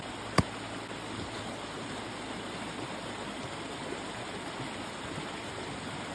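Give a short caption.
Steady rush of running water.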